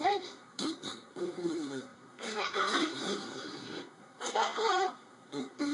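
Laughter and playful, wordless vocal sounds in several short bursts, from an older girl playing with a baby.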